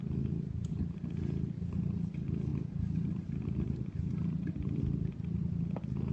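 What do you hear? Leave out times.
Cats purring steadily, a low continuous rumble, from a mother tabby nursing her kittens.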